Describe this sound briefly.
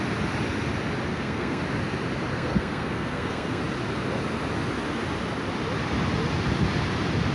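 Ocean surf.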